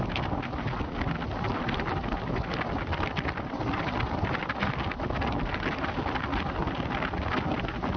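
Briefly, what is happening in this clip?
Moving passenger train heard from outside the coach: wind buffeting the microphone over the steady rumble and clatter of the wheels on the rails.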